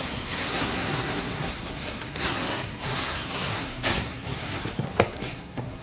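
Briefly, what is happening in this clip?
Clear plastic bag crinkling and rustling as a leather vest is pulled out of it and handled.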